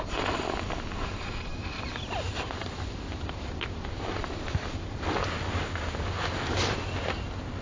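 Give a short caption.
Irregular rustling, scraping and clicks of camping gear being handled, over a steady low rumble.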